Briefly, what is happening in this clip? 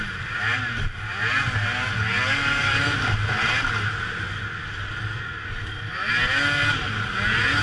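Racing snowmobile engine heard from the rider's helmet, revving up and falling back again and again as the throttle is worked through the track.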